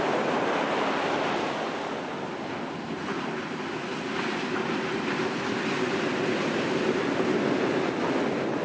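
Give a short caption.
Heavy sea surf breaking on a sandy beach and over rocks: a continuous rush of crashing and churning water that swells and eases as each set of waves comes in.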